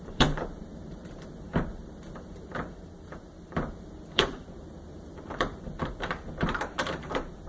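Brass doorknob and latch clicking and rattling as a humidity-swollen wooden door is turned and tugged but stays stuck in its frame. It makes a string of irregular sharp knocks, about one a second, bunched closer together a little past the middle.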